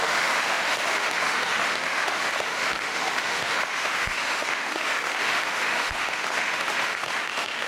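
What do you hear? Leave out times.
Audience applauding: many hands clapping in a steady, dense wash that holds at the same level throughout.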